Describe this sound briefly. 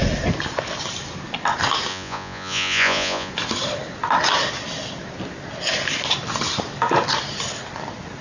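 Pages of a glossy photo book being turned one after another: a run of short, soft paper swishes and rustles.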